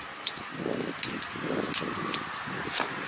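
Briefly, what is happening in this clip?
Metal parts and tools being handled on a rotary tiller's gearbox: about half a dozen sharp, irregularly spaced metallic clicks and knocks over soft handling noise.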